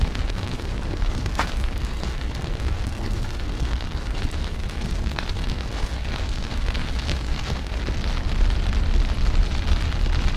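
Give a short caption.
Rainy city street ambience: a steady hiss of rain and tyres on wet pavement over a heavy, constant low rumble.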